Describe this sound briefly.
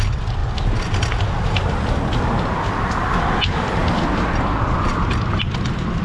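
City street traffic heard from a moving bicycle: cars passing.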